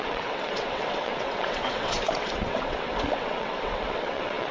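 Shallow river water flowing and rippling steadily, with a few faint small splashes and ticks in the middle.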